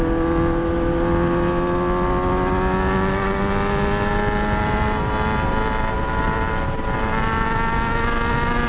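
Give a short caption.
Kawasaki Z900's inline-four engine through a full-system aftermarket exhaust, held at full throttle at high speed.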